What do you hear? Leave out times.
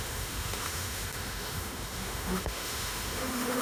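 Swarm of honeybees buzzing.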